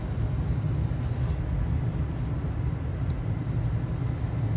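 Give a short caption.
Steady low engine and road rumble heard from inside a moving vehicle.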